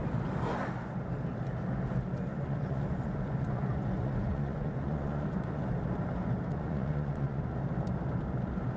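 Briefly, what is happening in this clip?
Steady car road and engine noise heard from inside the cabin of a moving car.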